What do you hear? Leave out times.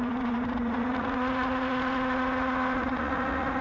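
Onboard engine of a vehicle lapping a race track, running hard and steady with wind rush.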